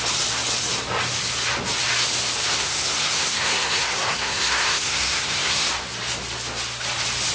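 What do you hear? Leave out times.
Hose-type pet grooming dryer blowing a steady, loud rush of air while blow-drying a puppy's coat, with a low steady motor hum underneath.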